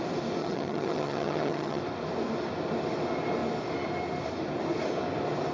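Container freight train wagons rolling past on the rails, a steady rumble with a faint wheel squeal rising briefly about three and a half seconds in.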